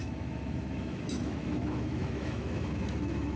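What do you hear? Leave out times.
Steady low rumble, with a few light metallic clicks as a tractor starter motor's end cover and fittings are handled.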